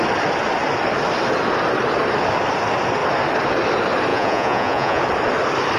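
Steady rush of flowing water, an even noise without distinct splashes or knocks.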